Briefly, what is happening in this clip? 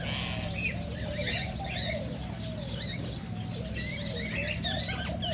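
A flock of cockatiels chirping and squawking in a busy, overlapping chorus.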